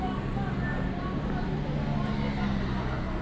Zhongshan Rd., Dalin Township - Walking in the street
Walking in the traditional market area, lunar New Year, traffic sound, vendors peddling
Binaural recordings, Sony PCM D100+ Soundman OKM II